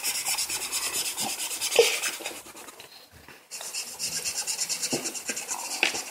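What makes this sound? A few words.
marker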